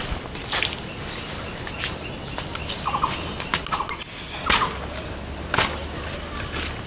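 A bird calling in short trilled bursts a few times in the second half, among several sharp clicks or snaps, the loudest two about four and a half and five and a half seconds in.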